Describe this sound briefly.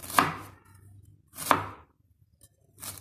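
Cleaver slicing fresh ginger on a bamboo cutting board.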